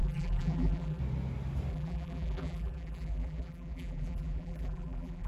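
Snack-bar kitchen background noise: a steady low rumble, easing slightly in the second half, with a few faint clicks and clinks.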